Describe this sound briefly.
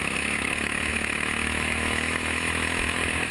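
Racing lawn tractor's Briggs & Stratton Vanguard engine running loud at high revs, heard close up from onboard.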